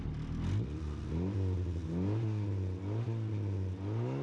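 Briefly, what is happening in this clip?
Rally car engines launching from a gravel stage start.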